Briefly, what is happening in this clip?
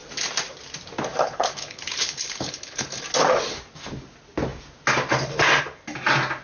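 Irregular clinks, scrapes and rustles of small metal and plastic parts being handled: a CPU tower cooler's fan and its wire mounting clips.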